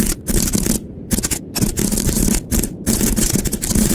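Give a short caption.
Computer keyboard being typed on in fast runs of keystrokes.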